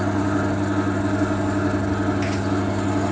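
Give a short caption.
Steady low machine hum, even and unchanging in pitch.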